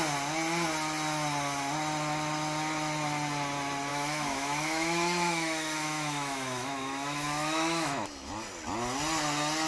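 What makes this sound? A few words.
chainsaw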